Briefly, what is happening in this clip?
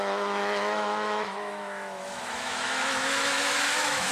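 Citroën C2 rally car driven hard. The engine revs climb, drop sharply at each gear change, and fall away as the driver lifts off for bends, several times over.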